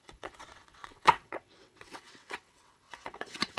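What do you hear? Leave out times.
Plastic blister pack of trading cards being pried and slit open with a small metal tool: scattered clicks, crinkles and short scrapes of the plastic.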